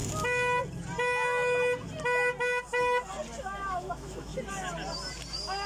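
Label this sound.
car horn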